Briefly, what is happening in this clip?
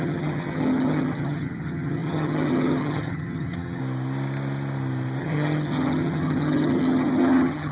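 Polaris RZR side-by-side's engine pulling along a dirt trail, its revs climbing and holding steady.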